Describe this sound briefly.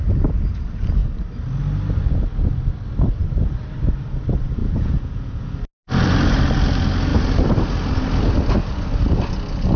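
A heavy truck's diesel engine running, heard in two outdoor shots.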